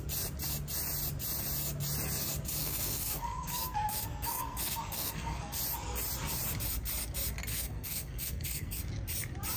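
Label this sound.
spray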